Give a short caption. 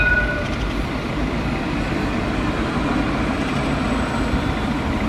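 City street sound at a tram stop: a tram and road traffic give a steady low rumble.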